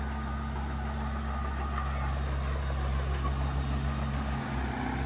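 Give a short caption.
Diesel engine of a small crawler bulldozer running steadily, its note shifting slightly a few times, with a few faint clicks.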